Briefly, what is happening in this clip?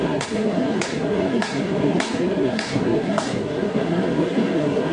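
Steady rush of a propane gas forge burner as the steel bar heats.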